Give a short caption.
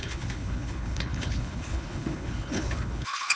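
Socket ratchet clicking as it turns a bolt on a rear brake caliper, with hand and tool handling noise.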